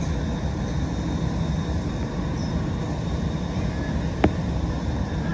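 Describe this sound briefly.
Steady drone inside an SMRT R151 train carriage, with a constant low hum, as it stands at the platform with its doors open.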